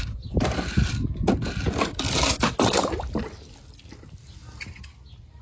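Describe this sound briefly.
Water splashing and sloshing with small hard clicks and clatters, as die-cast toy cars are handled in water.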